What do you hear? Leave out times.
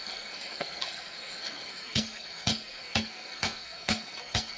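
Blade chopping into sugar palm fronds.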